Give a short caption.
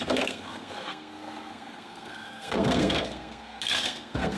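A thin clear Lexan (polycarbonate) RC car body being worked by hand. First a light scraping as its cut edges are sanded smooth.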